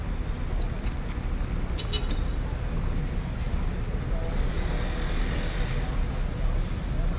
Taipei City, Taiwan - soundwalk
Traffic Sound, Noon break a lot of people walking in the road ready meal, Walking in the streets, Various shops sound, Construction noise